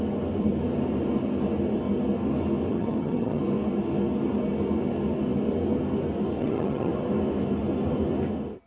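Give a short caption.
Propane forge burner running with a steady low rush.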